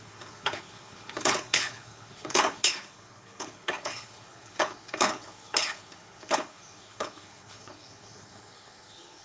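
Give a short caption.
Metal spatula scraping and knocking against a pan while a thick vegetable mash is stirred.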